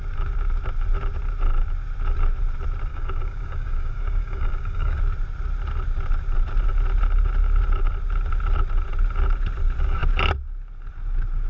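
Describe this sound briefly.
Touring motorcycle riding at highway speed: steady engine drone under a heavy rumble of wind on the microphone.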